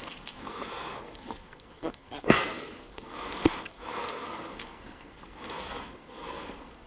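A man breathing close to the microphone, one breath about every second, with a few sharp handling clicks and a louder knock about two and a half seconds in.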